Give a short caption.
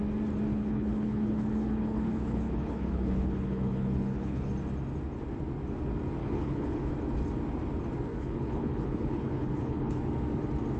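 Scania DC13 13-litre six-cylinder diesel engine of a Scania K360IB bus running steadily with a loud drone.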